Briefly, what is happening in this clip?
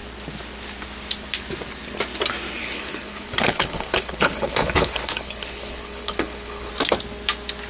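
Irregular clicks and knocks from an Olympia Model 50/51 electric typewriter being handled and having its power cord plug pushed into the socket at the back, over a steady low hum. The clicks come in small clusters.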